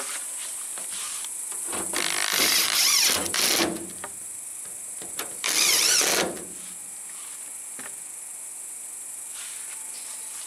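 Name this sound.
drill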